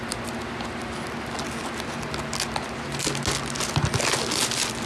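Fingers picking at the sealed edge of a cardboard trading-card hobby box with scraps of plastic wrap still on it: faint, scattered clicks and crinkles. They begin about halfway through, after a quiet start.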